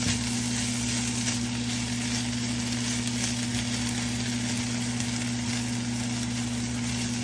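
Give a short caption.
Chicken sizzling in a nonstick frying pan as it is stirred and pushed around with tongs, with a few faint clicks of the tongs against the pan. A steady low hum runs underneath the sizzle.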